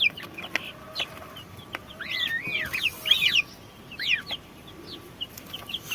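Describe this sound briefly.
Goslings and half-grown chickens peeping almost without pause in short, high, arched calls while they feed. Three longer, lower drawn-out calls stand out.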